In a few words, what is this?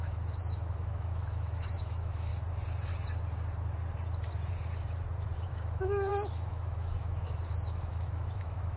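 bird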